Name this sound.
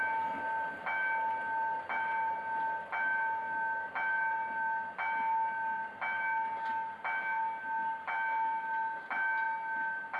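crossing bell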